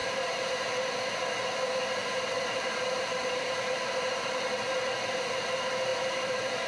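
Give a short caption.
Steady industrial machinery noise from slurry dewatering plant equipment: a loud whining hiss with several steady tones.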